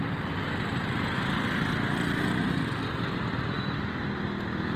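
Street traffic: small motorcycle engines running close by over the hum of passing cars, loudest in the middle.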